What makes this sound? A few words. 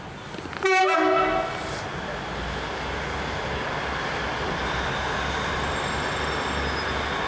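train horn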